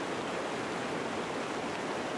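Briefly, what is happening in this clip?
Fast mountain river rushing over rapids and boulders: a loud, steady whitewater rush.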